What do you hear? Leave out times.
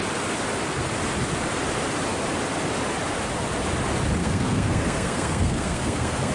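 Irrigation-canal water pouring over a low concrete weir: a steady, unbroken rush of falling water.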